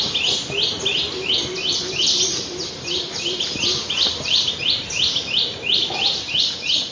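Outdoor ambience of steady, rhythmic high-pitched chirping, about four chirps a second, each chirp starting sharply.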